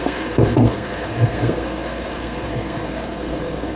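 Blended sweet pepper and onion sauce bubbling and sizzling in a stainless steel pot on the stove. A few dull knocks come in the first two seconds, the loudest two close together just under a second in.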